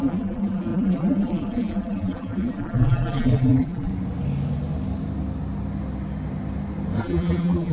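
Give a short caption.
Car engines running.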